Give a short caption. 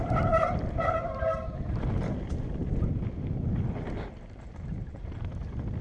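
Mountain bike tyres rumbling over a dry dirt trail.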